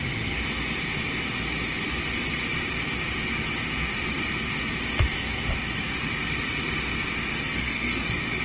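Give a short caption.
Steady drone of a small jump plane's engine and propeller with rushing air, heard from inside the cabin in flight.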